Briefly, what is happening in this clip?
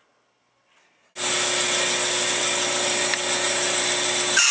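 Short rubs and knocks of wood and tools being handled.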